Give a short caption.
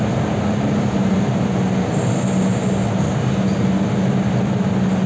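MTR M-Train electric multiple unit heard from inside the carriage as it pulls into a station platform: steady rumble of wheels and running gear with a low motor hum.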